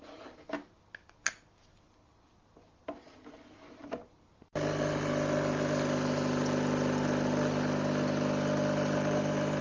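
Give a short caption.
A few light plastic clicks and taps from a refillable coffee capsule being handled.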